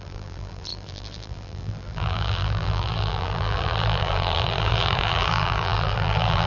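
A steady, distant engine drone with a hiss over it. It starts suddenly about one and a half seconds in and slowly grows louder.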